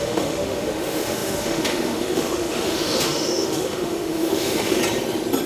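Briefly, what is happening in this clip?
Abplanalp Ces 2-150-4S double-headed through-feed grinder running steadily while dry-grinding brake pads, with scattered clinks and knocks as the pads ride along the conveyor belt.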